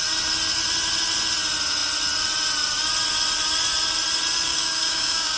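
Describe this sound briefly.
BetaFPV Pavo360 FPV drone's motors and propellers buzzing steadily in flight: one high, whining tone whose pitch wavers a little up and down as the throttle shifts.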